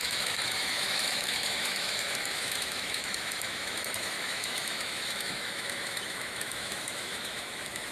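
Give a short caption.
HO scale model train rolling past on its track: a steady hiss of wheels and motor with rapid clicks of the wheels over the rail joints.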